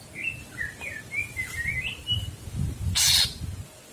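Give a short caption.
Male cucak ijo (green leafbird) singing: a long run of short, varied chirping and twittering notes.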